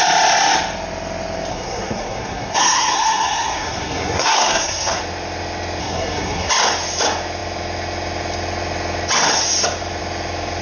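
Pneumatic air ratchet run in short bursts while bolts on the plow frame are driven and tightened: one longer whirring run that stops about half a second in, then brief bursts every two seconds or so. A steady machine hum underneath.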